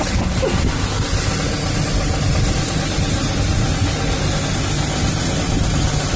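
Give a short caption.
A motor running steadily at idle: an even, low rumble with a faint hum.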